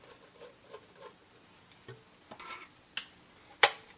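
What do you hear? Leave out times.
Small irregular clicks and taps of a screwdriver working screws out of a sheet-metal server power-supply case, with the metal case being handled.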